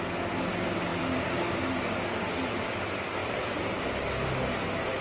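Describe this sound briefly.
Heavy rain pouring down as a steady, dense hiss.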